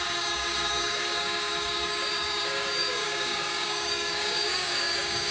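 Small toy quadcopter drone hovering, a steady buzzing whine with several held tones from its spinning rotors.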